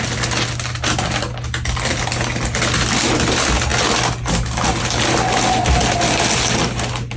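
Tissue paper and a paper insert rustling and crinkling as hands pull them back inside a cardboard shoebox: a dense run of crackles that stops shortly before the end.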